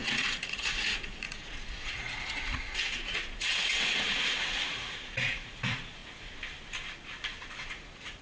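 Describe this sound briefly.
Buckets being handled in a horse stall: scattered clinks and knocks.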